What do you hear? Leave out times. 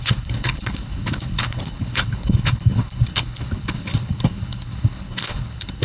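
Small LEGO pieces clicking and clattering on a tabletop as they are picked through and pressed together, in many short sharp ticks.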